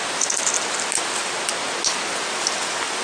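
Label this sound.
plastic toy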